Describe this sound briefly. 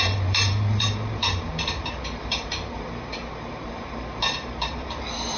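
Knife sawing through a toasted sandwich on a ceramic plate.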